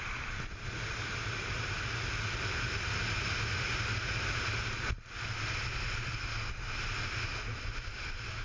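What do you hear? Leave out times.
Wind rushing over a ski jumper's helmet-mounted camera.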